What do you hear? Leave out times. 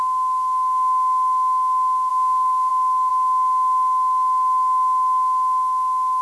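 A steady, unchanging high-pitched pure tone (a test tone) on the soundtrack, with a faint low hum beneath it.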